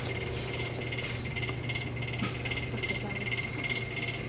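Steady mechanical hum of shop refrigeration units, with a high chirping that pulses about three times a second.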